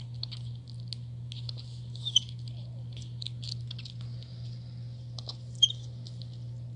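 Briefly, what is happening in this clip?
Capuchin monkey chewing and biting on a plastic lid, with scattered sharp clicks, over a steady low hum.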